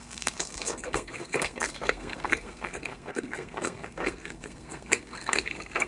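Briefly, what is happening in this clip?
Close-miked eating of a crisp-crusted cheese pizza slice topped with mashed avocado: repeated biting and chewing with crunching of the crust and moist mouth sounds, a few crunches much louder than the rest.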